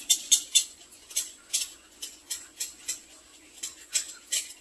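Black-crowned night heron nestling calling in a quick run of short, sharp high-pitched ticks, about four or five a second and unevenly spaced, the clicking begging call of a young night heron in the nest.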